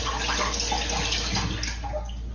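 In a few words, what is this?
water tap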